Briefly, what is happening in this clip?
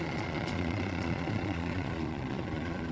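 Diesel tractor engines running steadily as loaded tractor-trolleys drive.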